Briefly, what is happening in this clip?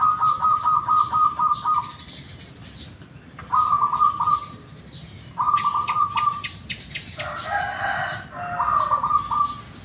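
Zebra doves (perkutut) cooing in repeated short rolling 'kuk' phrases at a mid pitch.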